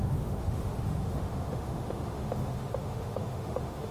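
Outdoor ambience: a low steady rumble of wind and distant background, with a short high chirp that starts repeating about one and a half seconds in, roughly two to three times a second.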